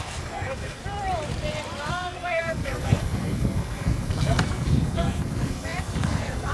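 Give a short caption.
Distant children's voices chattering and calling from a group, over a steady low rumble of wind on the microphone.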